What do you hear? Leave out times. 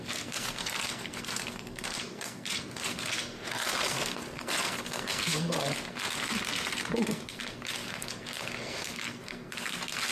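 Silicone spatula spreading soft dough over parchment paper on a baking sheet: irregular crinkling and rustling of the paper and scraping of the spatula.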